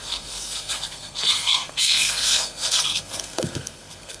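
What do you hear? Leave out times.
Cardstock being handled: sheets of card rustling and rubbing against each other and the mat in irregular bursts, with a few light taps.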